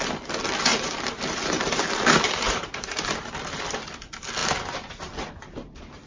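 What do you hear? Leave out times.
Packaging crinkling and rustling as clothing is unwrapped and pulled out of a subscription box: a short rustle.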